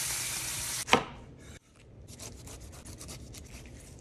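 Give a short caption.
Chef's knife cutting the rind off a whole pineapple on a bamboo cutting board: a run of short rubbing, scraping strokes.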